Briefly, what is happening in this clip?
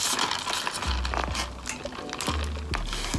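Paper food wrapper crinkling in the hand, with scattered light crackles.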